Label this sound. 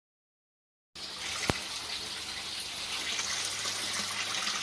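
running water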